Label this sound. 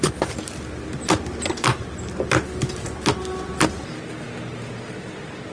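slime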